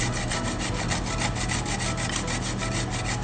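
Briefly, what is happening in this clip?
A raw potato being grated by hand on a plastic grater: a rapid, even scraping, stroke after stroke.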